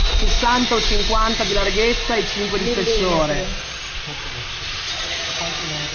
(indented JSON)
{
  "title": "Taranto, città vecchia, costruzione park Urka di LABuat",
  "latitude": "40.48",
  "longitude": "17.23",
  "altitude": "15",
  "timezone": "Europe/Berlin"
}